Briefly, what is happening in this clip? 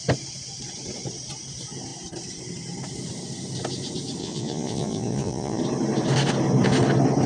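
Kitchen knife chopping tomatoes on a cutting board.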